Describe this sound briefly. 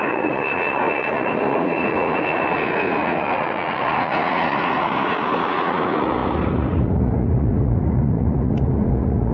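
F-35 fighter jets' Pratt & Whitney F135 turbofan engines running loud on landing approach, a dense roar.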